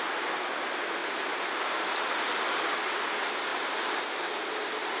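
EF210 electric locomotive and its container wagons approaching at speed: a steady, even running noise of wheels on rail, with one sharp tick about two seconds in.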